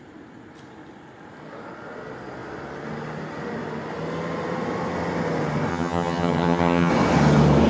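A motor vehicle approaching, its engine sound growing steadily louder over several seconds.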